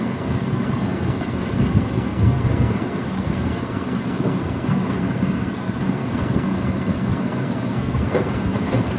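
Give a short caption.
Merritt sewing machine running steadily as it stitches gathered cloth onto a waistband, the needle mechanism clattering along without pause.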